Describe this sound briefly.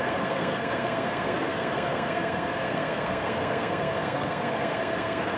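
Vehicle driving, with road and wind noise.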